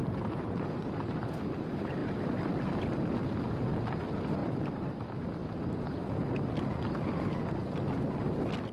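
Car driving over a rough gravel road: a steady, loud rumble of tyres on gravel and road noise, with small stones ticking now and then and wind buffeting the microphone.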